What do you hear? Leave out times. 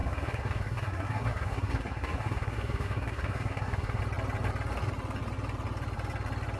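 Tractor engine idling with a steady deep chug.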